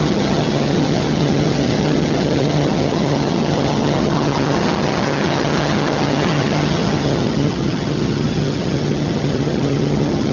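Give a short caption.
Ocean surf breaking on a sandy beach: a continuous wash of waves that swells and eases.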